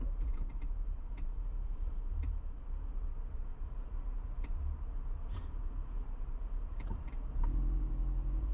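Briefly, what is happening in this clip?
A car driving, heard from inside the cabin: a steady low rumble of engine and road noise.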